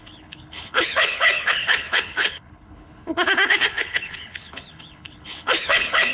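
High-pitched laughter in three bursts, each a quick string of short giggling notes, with short pauses between them.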